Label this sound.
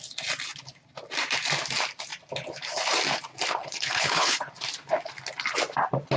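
wrapping paper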